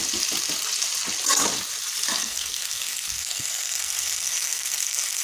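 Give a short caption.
Capsicum, tomato and onion in a thick sauce sizzling in a frying pan, with a steady hiss.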